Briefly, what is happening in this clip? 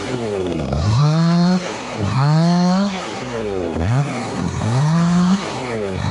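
Husqvarna two-stroke chainsaw limbing a downed tree.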